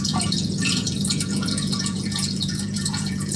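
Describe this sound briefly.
Aquarium filter running: water trickling and dripping over a steady low pump hum.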